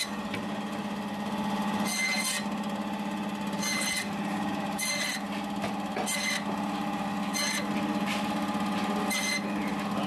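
Electric band saw running with a steady hum, its blade rasping through rohu fish flesh and bone in about eight short bursts, one every second or two, as pieces are pushed through.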